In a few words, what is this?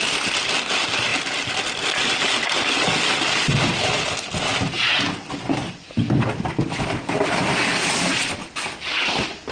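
plastic bag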